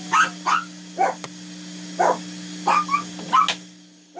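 A dog barking in a string of short, irregular barks over a steady low hum.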